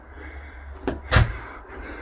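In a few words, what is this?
breathing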